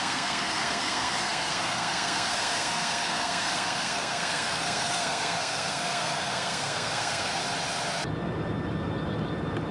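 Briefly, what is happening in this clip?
Turbofan engines of a taxiing twin-engine business jet, a steady jet noise with a strong high hiss.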